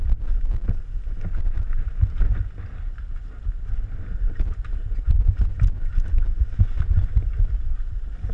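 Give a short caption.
Downhill mountain bike clattering and knocking as it rides over rocks, under a steady rumble of wind buffeting the camera microphone.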